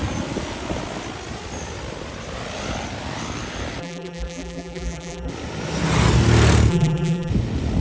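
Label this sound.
drone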